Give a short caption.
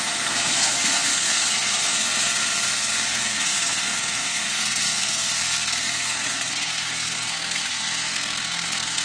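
Yanmar F16 compact diesel tractor running steadily with its PTO-driven 115 cm rotary mower cutting grass: a continuous engine note under a broad whir from the mower.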